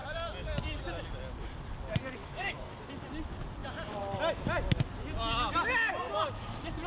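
Football players shouting to each other on the pitch, calling for the ball ("Här! Hej!"), several voices overlapping. There are a couple of sharp knocks, about two and four and a half seconds in.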